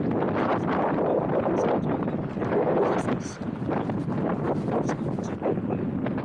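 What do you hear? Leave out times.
A bicycle rolling along a dirt and gravel track: tyre crunch and rumble mixed with wind buffeting the action-camera microphone.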